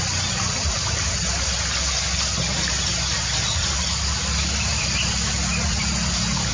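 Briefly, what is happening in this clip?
A steady low rumble with an even hiss throughout, with a few faint, short bee-eater calls now and then.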